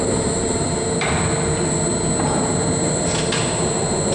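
1801 Boulton and Watt beam engine running, a steady mechanical rumble and hum with a few sharp clicks from the motion work, about a second in and again past three seconds.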